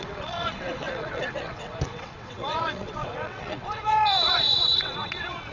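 Players shouting on a football pitch, with a single sharp knock about one and a half seconds in. Near the end a referee's whistle gives one steady blast of under a second, the loudest sound, stopping play as a player goes down.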